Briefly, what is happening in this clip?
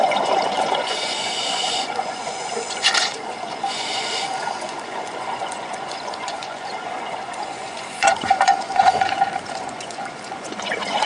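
A scuba diver's own breathing heard through an underwater camera.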